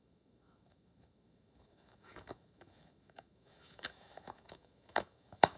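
Plastic multi-disc DVD case being handled and closed: after a quiet start, a few light clicks, then rustling with several sharp plastic snaps and clacks from about three and a half seconds in.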